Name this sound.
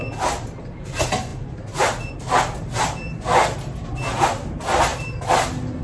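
finger snap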